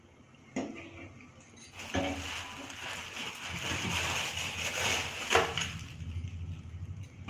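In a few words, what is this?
wok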